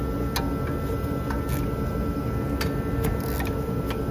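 Hand ratchet clicking in scattered, irregular bursts as a socket on an extension backs out the 10 mm bolt holding the oil pickup tube, over a steady low hum.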